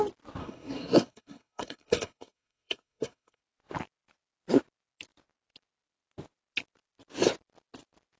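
Close-miked eating sounds: scattered short, quiet crunches and clicks of someone chewing food, with chopsticks tapping against ceramic bowls.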